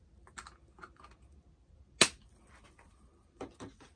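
A plastic toy baby bottle being handled and put down: a few light clicks, one sharp clack about halfway, and two smaller knocks near the end.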